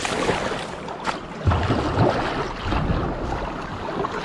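Kayak paddle strokes splashing in the river, with wind rumbling on the microphone from a little under two seconds in.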